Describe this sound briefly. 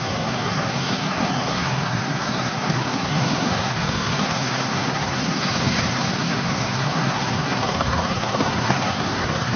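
Helicopter hovering overhead.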